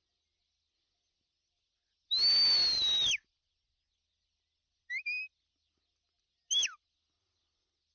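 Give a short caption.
A person's shrill whistle, given as herding commands to a working dog.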